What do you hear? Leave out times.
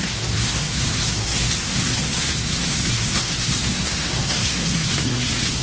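Heavy rain falling steadily, a dense hiss of drops on roofs, leaves and the street, with a steady low rumble underneath.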